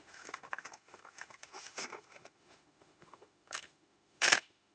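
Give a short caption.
Shotgun shells handled out of a cardboard ammo box and pushed one by one into a 20-gauge Benelli M2 semi-automatic shotgun.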